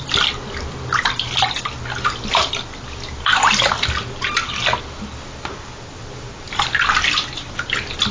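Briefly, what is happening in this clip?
Small splashes of soapy water in a bathroom sink as a young kitten is washed by hand.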